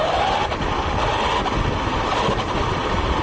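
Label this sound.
RC car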